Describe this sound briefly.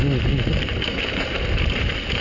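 Mountain bike rolling down a rocky dirt trail, heard from a helmet camera.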